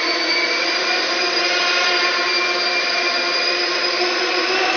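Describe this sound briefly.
Small quadcopter drone's electric motors and propellers whining in flight, the pitch wavering up and down with the throttle.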